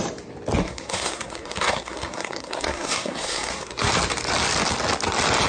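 Plastic zip-top bag crinkling and rustling as it is handled and pulled open, louder from about four seconds in.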